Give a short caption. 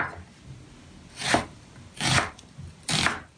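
Kitchen knife slicing an onion on a wooden chopping board.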